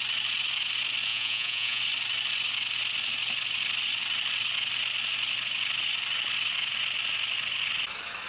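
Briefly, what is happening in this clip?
ESU DCC sound decoder in an N gauge Graham Farish Class 37 model locomotive playing a Class 37 diesel engine sound through its small onboard speaker as the loco runs, steady.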